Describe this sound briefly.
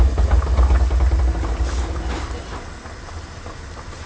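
A pot of thick tomato-based chorba soup boiling, with a dense, steady popping of bubbles.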